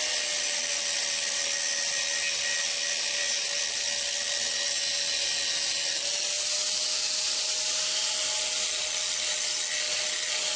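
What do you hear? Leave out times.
Angle grinder running under load as its disc grinds the cutting edge of a steel lawn mower blade to sharpen it: a steady motor whine that wavers slightly as the disc bears on the steel, under a harsh grinding hiss.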